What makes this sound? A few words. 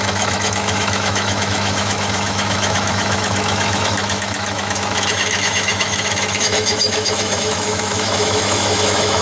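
lathe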